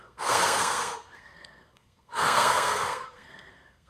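A woman's forceful exhales through the mouth, two of them about two seconds apart and each about a second long. This is Pilates breathing, with each exhale timed to a core contraction as the legs switch.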